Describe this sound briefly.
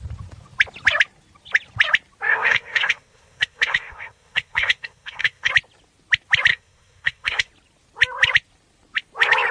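Common quail calling: short, sharp notes repeated in quick groups.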